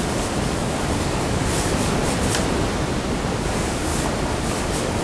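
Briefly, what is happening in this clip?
Pencil drawing on paper: a series of short, faint strokes over a steady background hiss.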